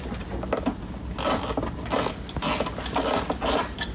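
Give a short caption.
Irregular clicks, rattles and short scrapes of a junked steering column and its wiring being handled and worked by hand.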